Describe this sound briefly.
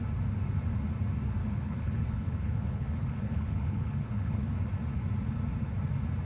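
Steady low rumble of a Tesla's cabin, even and unchanging, with a faint steady hum above it.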